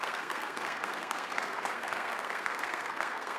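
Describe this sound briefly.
Audience applauding: many hands clapping together, steady and dense.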